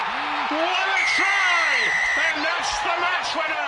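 Stadium crowd cheering as a try is scored, with a man's excited commentary over it. About a second in, a referee's whistle blows one steady blast lasting just over a second.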